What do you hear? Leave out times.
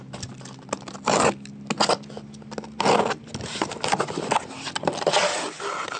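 Cardboard shipping case being opened by hand and its shrink-wrapped boxes pulled out and stacked.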